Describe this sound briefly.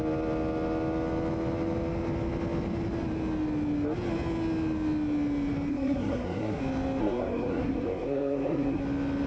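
Kawasaki ZX-25R's inline-four engine running under load on a hill climb in third gear.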